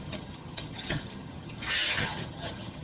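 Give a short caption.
Paper CD booklet being handled and its pages turned, in short scattered rustles and light taps.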